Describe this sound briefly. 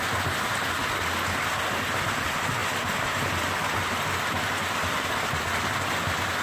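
A narrow waterfall pouring steadily into a rock pool, an even splashing rush of water.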